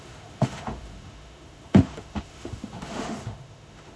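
Knocks and thuds as a flexible plastic tub is carried into a wooden chicken run and set down. The loudest knock comes about two seconds in, followed by a brief rustle.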